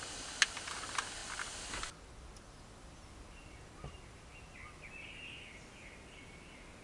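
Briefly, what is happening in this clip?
Forest birds singing.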